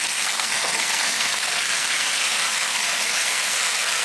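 Cubed potatoes, carrots, swede and sweet potato sizzling on a hot, oil-sprayed stainless-steel plancha: a loud, steady hiss of searing vegetables.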